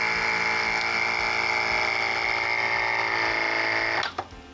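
Anova vacuum sealer's pump running with a steady hum as it draws air out of a bag of marinated meat, then cutting off suddenly with a click about four seconds in. Only part of the air is drawn out, so that the marinade is not sucked up into the sealer.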